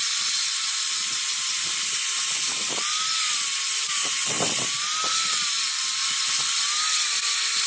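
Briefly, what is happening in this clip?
Small electric angle grinder running with an abrasive wheel, scouring rust off steel parts: a high motor whine that sags and recovers in pitch as the wheel is pressed onto the metal and eased off, over a steady scratchy hiss.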